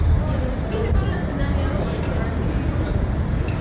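Indistinct voices of people talking over a continuous low rumble.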